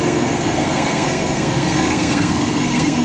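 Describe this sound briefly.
Steady machine hum from standing HÉV suburban electric trains on either side, their on-board equipment running while the trains wait.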